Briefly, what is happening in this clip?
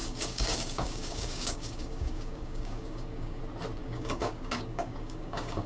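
Hands opening a box of basketball trading cards.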